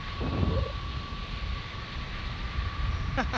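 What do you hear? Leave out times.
Wind buffeting the microphone of a paraglider pilot's flight camera, a steady low rush with a few stronger gusts.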